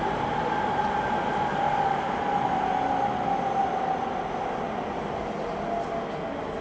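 Running noise inside a Seibu 6000 series electric train, with the traction motors' whine falling slowly in pitch as the train loses speed.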